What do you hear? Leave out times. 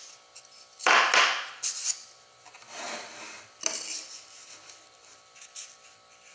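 Workbench handling noises.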